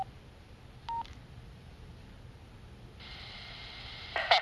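Wouxun dual-band handheld ham radio beeping as its keypad buttons are pressed: a short beep at the start and another, higher one about a second later. From about three seconds in, the radio's speaker opens with a hiss, and near the end a few short bursts of received sound come through it.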